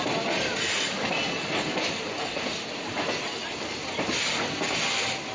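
Passenger train running along the track, its wheels clattering over the rail joints in a regular clickety-clack under a steady rumble.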